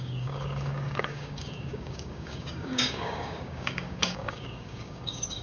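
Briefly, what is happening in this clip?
Hand deburring tool scraping around the inside edge of a freshly cut 3/8-inch stainless steel tube, making short, intermittent scrapes and small high squeaks of blade on metal. A low steady hum runs underneath.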